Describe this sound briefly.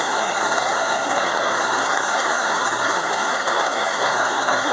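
Sikorsky S-92 helicopter running on the helideck with its rotors turning: a steady turbine whine and rotor noise.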